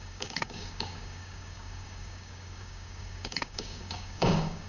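Computer mouse clicks, two sharp single clicks about three seconds apart, followed near the end by a duller, slightly longer knock. The clicks place copied points in the CAD drawing. A faint steady low hum runs underneath.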